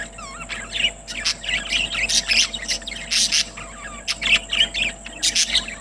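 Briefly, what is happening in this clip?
A flock of budgerigars chirping and chattering, many short rapid calls overlapping continuously.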